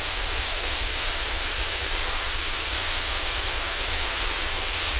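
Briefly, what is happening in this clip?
Loud, steady static hiss over a low hum.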